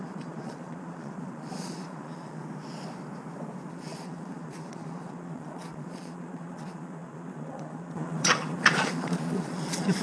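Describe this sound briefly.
A steady low outdoor rumble with a few faint clicks.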